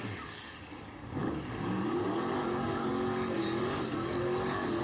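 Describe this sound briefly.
Drag-race car engine at full throttle, its pitch climbing and dropping back at each gear change as the car runs down the strip. After two abrupt cuts, race engines keep revving at a higher, unsteady pitch.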